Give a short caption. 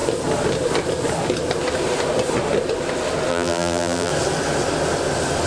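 Stir-frying in a wok over a high-heat gas burner: chopped cabbage and onion sizzling under a steady burner roar, with a metal ladle scraping and knocking against the wok now and then.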